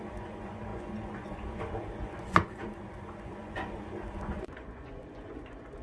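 Kitchen knife halving cherry tomatoes on a cutting board: soft cutting sounds and light taps, with one sharp knock of the blade on the board a little under two and a half seconds in.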